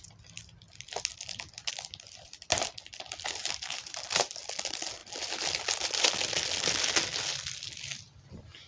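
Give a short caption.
Cellophane shrink wrap being torn and peeled off a plastic DVD case.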